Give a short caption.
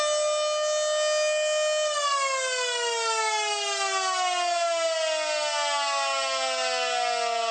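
Two Federal electromechanical sirens sounding together.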